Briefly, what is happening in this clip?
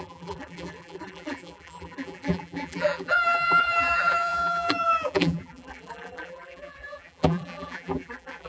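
Chickens clucking in a coop.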